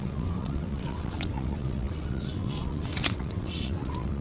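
Steady low background rumble with a few sharp clicks, the loudest a little past three seconds in.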